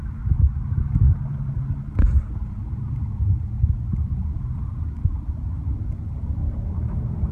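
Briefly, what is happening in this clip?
Horse cantering on soft arena dirt, its hoofbeats heard as scattered dull knocks over a steady low hum.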